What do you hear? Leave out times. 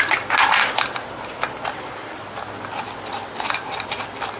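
Steel parts of a bearing puller clicking and clinking as the puller is fitted around a carrier bearing on a differential carrier.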